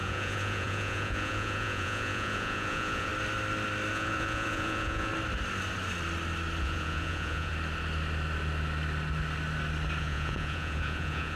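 Small motorboat's engine running under way, with water and wind rushing past the hull. The engine note drops about five seconds in and shifts again near the end.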